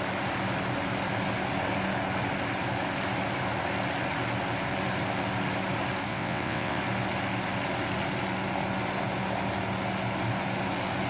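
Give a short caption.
MD 500-series helicopter running on the ground with its turbine engine and main rotor at idle, warming up before takeoff. It is loud and steady, with no change in pitch.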